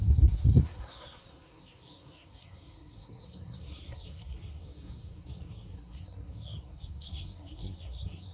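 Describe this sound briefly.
Several small songbirds singing at once, with many short high chirps and blocks of rapid trills.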